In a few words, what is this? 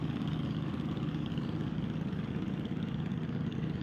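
boat engine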